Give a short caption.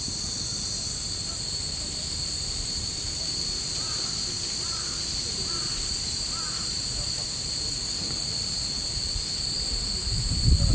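Cicadas droning, a steady high-pitched buzz that keeps on without a break.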